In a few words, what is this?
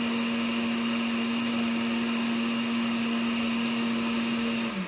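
blender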